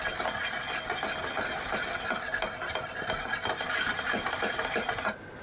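A can of penetrating wood stain being stirred: rapid scraping and clicking against the inside of the can, which stops abruptly about five seconds in.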